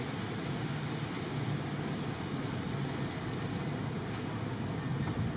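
Steady background hiss with a low hum, with a couple of faint ticks.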